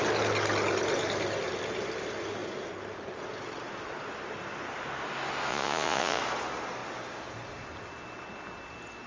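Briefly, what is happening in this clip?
Street traffic: three vehicles pass one after another, each swelling and fading, over a low steady engine hum.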